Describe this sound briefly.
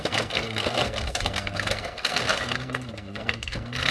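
Crinkly plastic candy packaging being handled and torn open, a continuous rapid crackling.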